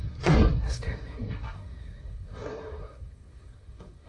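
A single heavy bang about half a second in, a wooden door slamming, with a short ring-out in the small room.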